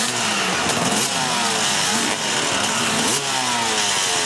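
Off-road motorcycle engine revving hard as the bike climbs a steep dirt hill under load. The engine note rises and drops back again and again.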